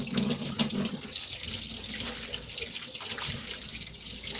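Water running steadily from a tap into a sink, splashing over a soapy sponge held and squeezed in the stream.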